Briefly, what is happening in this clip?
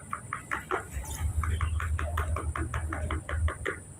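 Spoon clicking and scraping against a small bowl as porridge is stirred.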